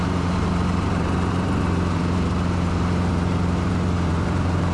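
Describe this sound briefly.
Schweizer 269C-1 helicopter's four-cylinder Lycoming piston engine and rotors running steadily, heard from the open cockpit as a loud, even low hum with no change in pitch.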